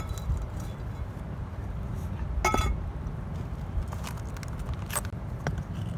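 Metal knife clinking and rattling against a cast-iron pan as the pan is handled and set down. The loudest is a single ringing clink about two and a half seconds in, with a few lighter clicks before and after.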